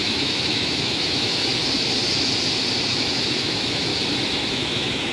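Steady rush of falling water from the cascades of Aliwagwag Falls, an even hiss with a low rumble beneath.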